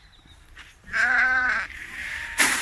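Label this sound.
sheep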